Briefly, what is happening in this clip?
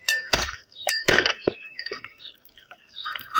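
A heavy knife chopping raw chicken on a wooden chopping stump: sharp, irregular strikes of the blade through meat and bone into the wood.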